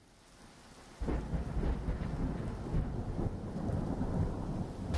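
Thunder rumbling over rain, fading in. The thunder turns suddenly loud about a second in and rolls on in uneven swells for several seconds, then cuts off just before the end to a steady low hum.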